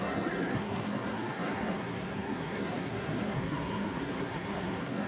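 Electric air blower of an inflatable bouncy castle running steadily, a continuous rumbling whoosh of air, with faint voices in the background.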